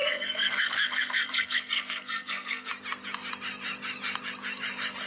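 Continuous high-pitched laughter: a long run of quick giggles, about five or six a second, without a break.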